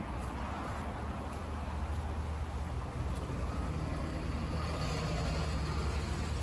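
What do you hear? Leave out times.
Road traffic noise from cars and buses passing on a busy multi-lane road.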